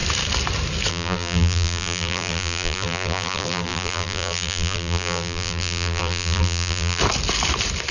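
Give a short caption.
Bubble-wrap shipping package being handled and cut open with small scissors: irregular crinkling and crackling of the plastic wrap mixed with scissor snips.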